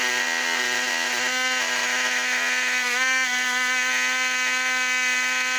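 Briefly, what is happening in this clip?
Lionel 1065 locomotive's electric motor running on the bench, powered directly from the transformer: a steady whir and whine with a constant hum beneath, its pitch shifting a few times as the speed changes.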